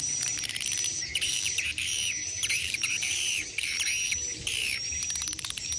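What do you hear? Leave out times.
Swiftlets calling, adult and chick twittering together: a fast run of dry, clicking chirps.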